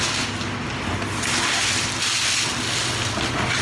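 Plastic packaging bag rustling and crinkling as it is handled, in two short bursts of about half a second each in the middle.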